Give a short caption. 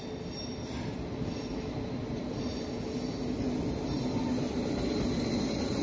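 Vy Class 74 (Stadler FLIRT) electric multiple unit running past along the platform: a steady low rumble of wheels on rail, with a thin high-pitched squeal that comes and goes and a few sharp clicks.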